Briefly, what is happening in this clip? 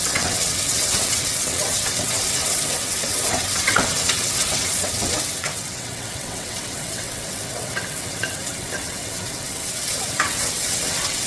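Diced onion sizzling in hot oil in a nonstick pot, stirred with a spatula that scrapes and taps against the pot.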